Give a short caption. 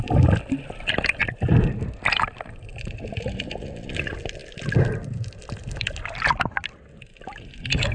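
Water sloshing, gurgling and bubbling around a waterproof action camera during a breath-hold dive, muffled underwater.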